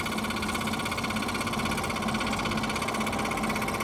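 Electric scroll saw running, its fine blade stroking up and down in a fast, even rhythm as it cuts a straight line through a thin board.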